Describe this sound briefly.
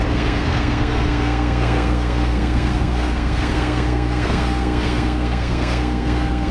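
A small motorboat's engine running steadily under way, with water rushing and splashing at the hull and wind buffeting the microphone.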